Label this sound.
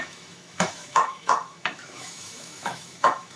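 stirring ladle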